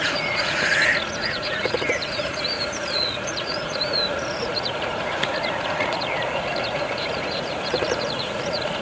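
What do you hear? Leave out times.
Black grouse lekking, the males' continuous low bubbling display calls forming a steady chorus.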